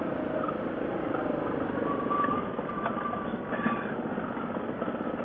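Yamaha 700 ATV's single-cylinder engine running steadily at low trail speed while riding over a leaf-covered dirt trail.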